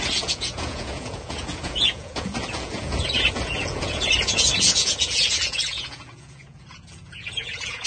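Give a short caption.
A flock of budgerigars chattering and warbling, a dense run of fast chirps.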